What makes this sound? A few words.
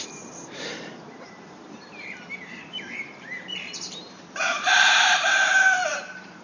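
rooster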